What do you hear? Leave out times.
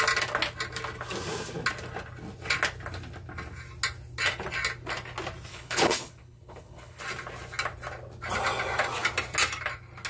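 Hands working a cable through a bundle of heavy wiring: scattered clicks, knocks and rustling.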